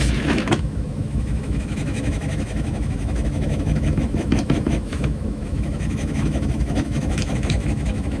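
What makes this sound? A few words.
pencil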